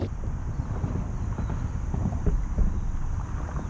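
Wind rumbling on the microphone of a stand-up paddleboard gliding over calm water, with scattered light knocks and drips from the paddle and board. A louder noise of water and paddling fades out just after the start.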